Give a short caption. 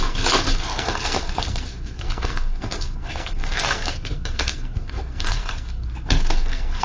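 Wrapped hockey card packs rustling and crinkling as they are pulled out of a cardboard hobby box by hand and stacked, with many short clicks and taps of packs and box on a glass tabletop.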